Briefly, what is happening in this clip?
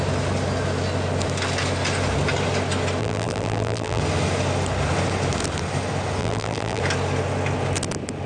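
Engine of a rock-crawling 4x4 running at low, steady revs as it creeps over boulders, with a couple of brief rises in revs.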